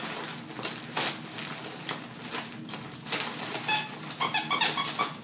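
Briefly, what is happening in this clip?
Dog tearing and chewing at wrapping paper.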